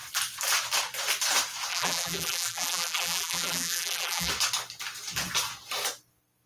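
Crinkling and rustling of a clear plastic wrapper being peeled off a sleeve of cookies. It stops suddenly about six seconds in, followed by one short click.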